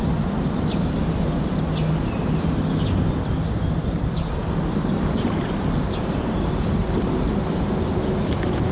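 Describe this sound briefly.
Steady rumble of traffic on the highway bridge overhead, with a faint low hum running through it and a few short, faint high chirps.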